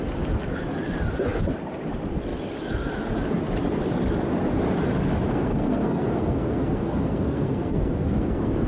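Sea surf washing against rocks, a steady rush of noise, with wind buffeting the microphone.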